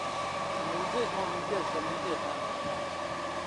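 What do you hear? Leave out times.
Off-road jeep's engine pulling under load up a steep dirt climb.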